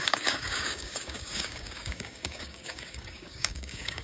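Plastic shrink wrap on a trading-card box crinkling and tearing as fingers pick at it and peel it open, with many small crackles and snaps. The crinkling is densest in the first two seconds and thins out after.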